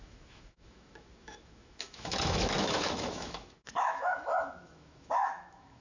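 A loud rushing noise lasting under two seconds, then a small dog barking: three quick barks followed by one more about a second later.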